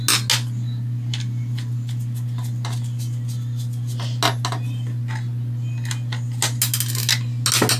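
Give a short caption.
Scattered clicks and light clatter of a computer motherboard, its metal I/O shield and a screwdriver being handled on a workbench.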